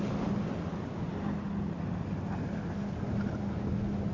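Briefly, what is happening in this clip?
Motorboat engine drone holding steady throughout, with waves and gusts of wind buffeting the microphone.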